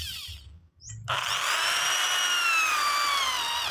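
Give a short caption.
Electric hand drill with a long spiral wood bit boring holes into a timber beam to clear a mortise.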